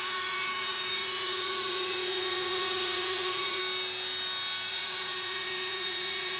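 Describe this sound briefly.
Small high-speed electric rotary tool, mounted on an industrial robot arm as a milling spindle, running with a steady high-pitched whine as it mills a block.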